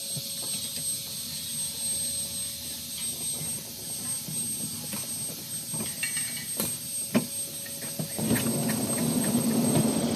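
Ride-on miniature live-steam train rolling along its track: a steady low rumble of wheels with scattered clicks and knocks, growing louder about eight seconds in.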